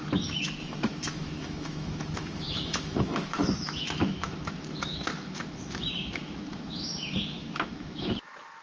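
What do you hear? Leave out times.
Small sharp clicks and snaps of pliers working plastic push-pin retainer clips loose on a pickup's radiator-support cover, with birds chirping.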